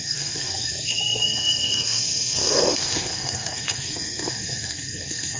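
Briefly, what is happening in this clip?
Wetland ambience.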